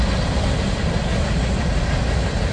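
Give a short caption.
Freight train rolling past: a steady rumble of steel wheels on rail as a long string of freight cars, mostly covered hoppers, goes by.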